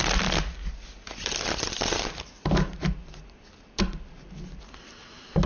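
A deck of tarot cards shuffled by hand: two rustling, riffling runs of about a second each, followed by three single sharp clacks of the cards spaced over the next few seconds.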